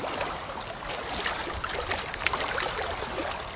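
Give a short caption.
Shallow stream water running.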